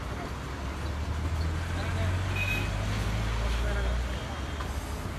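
Busy street traffic noise with a vehicle engine's low rumble, heaviest in the middle and easing off about four seconds in, and faint voices in the background.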